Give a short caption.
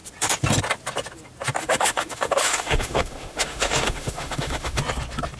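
Plastic underfloor heating pipe being handled and fitted onto the connectors of a heating manifold.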